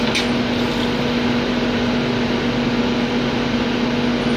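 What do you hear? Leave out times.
Steady hum of a bottle-filling machine running, with several sharp knocks and clatters as plastic bottles are set down on and lifted off its steel tray.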